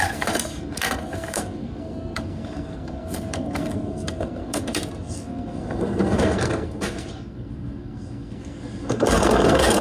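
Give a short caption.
Plastic clicks and clacks of a toy garbage truck's lifting arm and small plastic toy wheelie bins being handled and set down on wooden deck boards. Later come two longer noisy swells.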